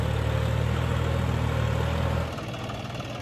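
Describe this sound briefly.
John Deere farm tractor's diesel engine running under load as it hauls a loaded soil trolley, its note and level changing several times as it revs up and settles.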